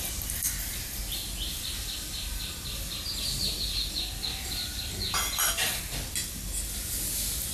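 A bird gives a rapid run of short, evenly spaced high chirps, about five a second, for about four seconds. About five and a half seconds in there is a sharp metallic clink of stainless steel tableware, with lighter clinks around it.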